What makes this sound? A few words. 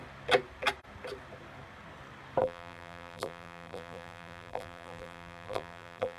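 taps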